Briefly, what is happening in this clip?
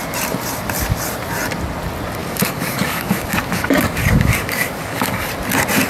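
Large kitchen knife cutting a whole fish into steaks on a wooden cutting board: after a quiet start, several sharp knocks and taps as the blade meets the board, with a few duller thumps.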